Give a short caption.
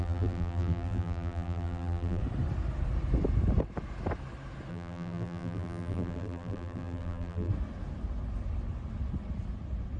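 Steady low rumble of a road vehicle driving, engine and road noise heard from inside the vehicle.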